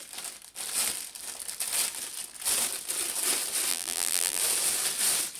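Clear plastic bag crinkling and rustling loudly as it is worked open off a plush toy, in a near-continuous run of crackles that grows heavier in the second half and stops abruptly at the end.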